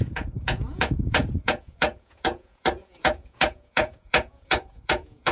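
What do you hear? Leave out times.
Hammer driving a nail into a wooden plank.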